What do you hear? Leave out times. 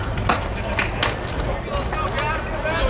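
A baseball struck by the bat.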